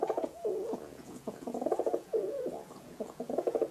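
Young male domestic pigeon cooing three times, each coo a rapid rolling flutter that ends in a falling note.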